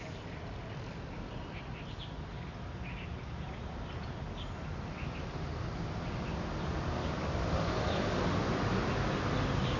廣福公園, Tucheng Dist., New Taipei City - in the Park
in the Park, Traffic Sound, Birds singing
Zoom H4n +Rode NT4